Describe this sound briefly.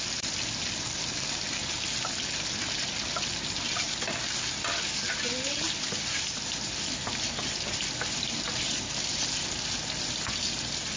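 Ground beef sizzling in a wok as cubed bottle gourd is tipped in and stirred with a wooden spoon.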